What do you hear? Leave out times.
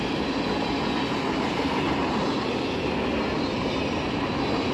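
Tank cars and autorack cars of a freight train rolling past close by: the steady rumble and clatter of steel wheels on the rails.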